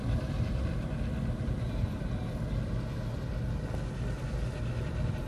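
Small motorboat engine running steadily at low speed close by.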